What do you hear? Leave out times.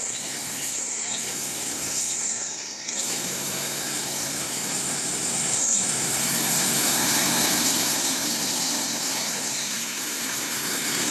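Homemade aerosled's propeller drive running, its pitch rising and falling several times as the sled speeds up and turns on the ice.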